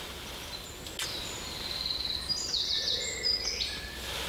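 Birds calling in a quick run of short high notes about two and a half seconds in, over faint outdoor background. A single sharp click a little over half a second in is the loudest sound.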